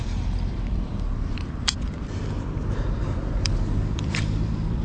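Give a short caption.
Low, steady rumble of a motor vehicle engine.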